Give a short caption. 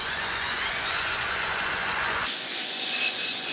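Small electric motors and plastic gears of a LEGO Technic remote-control buggy whining as it drives away over asphalt.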